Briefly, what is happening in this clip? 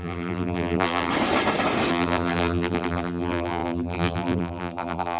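WDG4G diesel-electric locomotive running light.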